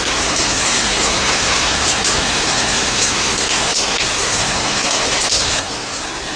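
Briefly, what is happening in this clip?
Steady rain with frequent sharp drops splashing close by on a wet surface.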